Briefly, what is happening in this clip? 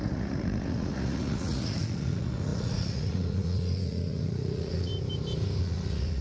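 A procession of motorcycles, with a quad bike among them, riding past one after another, their engines running loud and continuous and swelling as each one passes.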